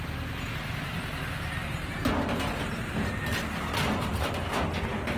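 A truck engine runs steadily, with a couple of sharp clattering noises about two and three and a half seconds in.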